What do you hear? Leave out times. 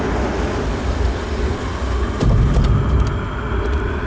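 A car's engine and tyres rumbling low as it rolls slowly up a lane.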